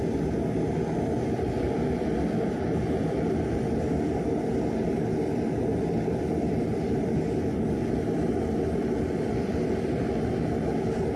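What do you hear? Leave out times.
Gas burner of a metal-melting furnace running steadily, firing a crucible of aluminum scrap.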